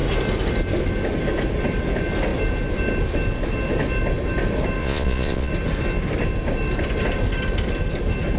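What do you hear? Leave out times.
A long freight train of BNSF coal cars rolling steadily through a grade crossing: a continuous rumble and clatter of wheels on rail. A steady high ringing from the crossing's warning bell runs over it.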